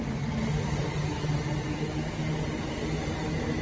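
Royal Mail Class 325 electric postal train running through the station past the platform: a steady rumble of wheels on rail with a low hum.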